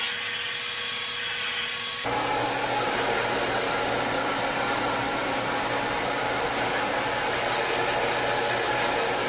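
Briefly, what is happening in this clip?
Handheld blow dryer running steadily, rough-drying damp hair with a steady whooshing blow and a constant motor whine.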